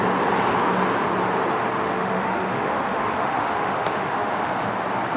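Steady noise of road traffic, an even continuous wash of sound with a low hum running through it.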